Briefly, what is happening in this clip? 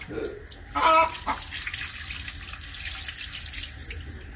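Water poured from a plastic scoop splashing over catfish being rinsed on a tiled floor, in several pours.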